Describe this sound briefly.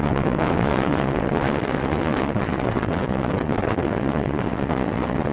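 Loud, steady wind rushing over the microphone of a vehicle moving along an open road, with vehicle and road noise underneath.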